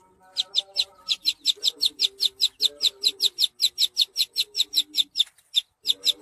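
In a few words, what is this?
chick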